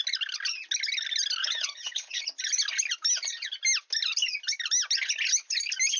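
A dense run of rapid, high-pitched squeaks and chirps whose pitch wavers quickly up and down, with no low sound beneath them.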